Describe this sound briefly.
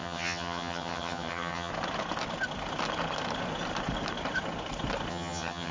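Small garden-railway wagons rolling along the track, with light irregular clicks from the wheels.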